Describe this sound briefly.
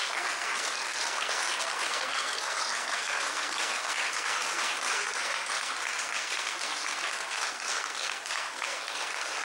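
Audience applauding in a hall.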